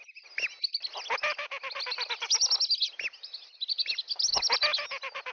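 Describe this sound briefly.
Lesser and wandering whistling ducks calling, played as a lure call for these ducks.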